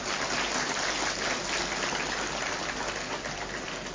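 Audience applauding: a dense patter of clapping that fades away near the end.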